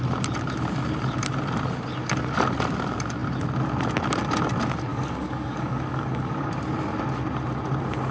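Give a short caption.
Steady rolling noise of a bicycle ridden along a road, with faint scattered clicks.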